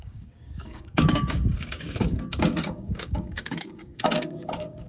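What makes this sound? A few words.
metal knocks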